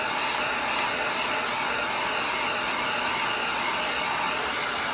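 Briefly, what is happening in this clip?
Handheld heat gun blowing steadily, a hiss with a faint whine in it, as it is swept over wet epoxy to pop bubbles.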